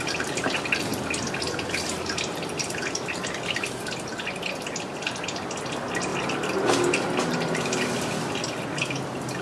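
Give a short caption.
Automatic transmission fluid draining from the pan of a Mercedes 722.6 automatic gearbox, falling in a thin stream and dripping in a steady, irregular patter.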